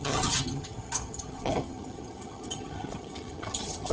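Knife and fish handled on a plastic cutting board at a kitchen sink: a few knocks and clicks as the knife is set down. Near the end a kitchen tap is turned on and water starts running with a steady hiss.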